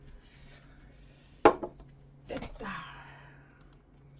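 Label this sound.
bowl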